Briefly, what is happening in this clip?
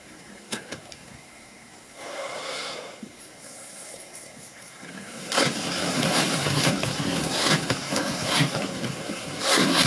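Tri-ang model railway rolling stock running on the track.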